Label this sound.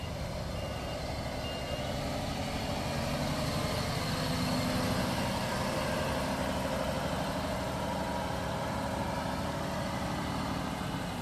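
truck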